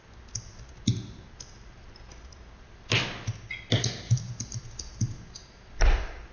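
Computer keyboard typing and clicking: scattered short keystrokes, with louder clicks about three, four and six seconds in.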